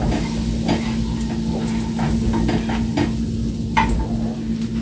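Butter melting and sizzling softly in a hot tri-ply sauté pan over low heat, stirred with a wooden spoon that scrapes and taps lightly against the pan, the sharpest tap about four seconds in.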